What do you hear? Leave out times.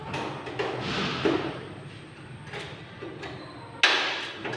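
Scattered knocks and clanks of metal workpieces, lengths of angle bar and sheet metal, being handled and set down on a concrete floor.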